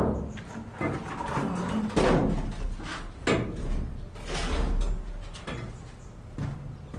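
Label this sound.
hammer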